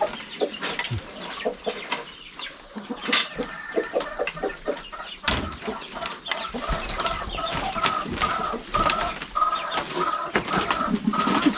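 Chickens clucking, with a quick run of repeated clucks through the second half, and a few light knocks scattered throughout.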